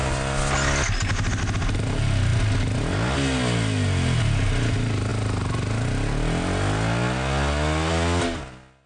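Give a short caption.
Yamaha YZF-R125's single-cylinder four-stroke engine revving through a GRmoto aftermarket full-system exhaust. The revs climb and snap back down several times.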